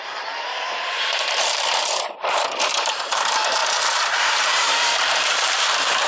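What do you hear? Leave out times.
Mitsubishi Lancer Evolution rally car on a gravel stage, its turbocharged four-cylinder engine note rising and falling as it comes up and passes close, with gravel spraying and scraping under the tyres.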